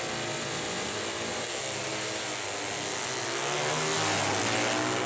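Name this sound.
motorcycle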